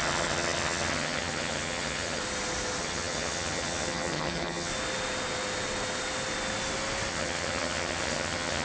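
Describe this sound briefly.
Radio-controlled model Spitfire's motor and propeller running in flight, one steady droning tone whose pitch dips and rises a little several times, under a constant rush of wind over the wing-mounted camera.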